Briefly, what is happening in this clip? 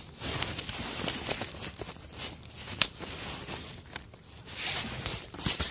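Rustling and crinkling of nylon tent fabric and gear bags being handled, with scattered knocks and taps as things are moved about.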